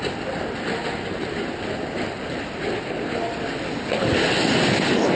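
Ice hockey rink sounds: skates scraping the ice and sticks clattering. About three and a half seconds in comes a sharp knock, then the scraping grows louder and ends in a loud thump near the end as play reaches the net.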